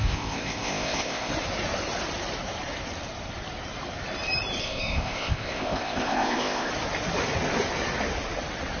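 Small sea waves lapping and washing over a rocky, stony shore in a steady wash, with a brief low rumble at the very start.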